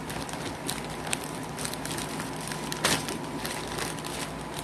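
Paper rustling and crinkling as hands dig through an opened mail envelope looking for a card: irregular crackles, with one louder crackle about three seconds in.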